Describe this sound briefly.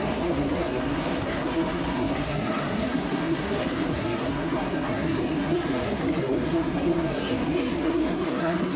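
Loaded autorack freight cars rolling past close by: a steady, loud rumble of wheels on rail, with a steady tone held under it.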